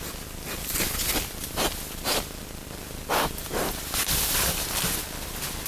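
Wild boar moving off through grass and undergrowth: a string of short rustles and brushing sounds, the loudest about four seconds in, then dying away.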